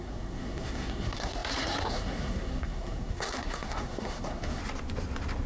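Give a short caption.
Paper and a carbon sheet being fed into a Remington No. 10 typewriter's platen.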